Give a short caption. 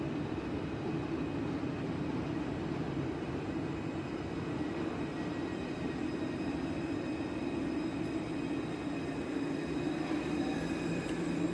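Alstom Citadis 302 low-floor trams running past the platform: a steady rumble of wheels on rail, overlaid with high whining tones, some of them gliding in pitch.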